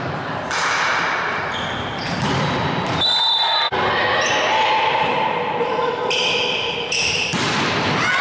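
Live indoor volleyball play: the ball being struck, with several hits, amid players shouting and calling to each other, echoing in a sports hall. The sound changes abruptly a couple of times as the clip jumps between rallies.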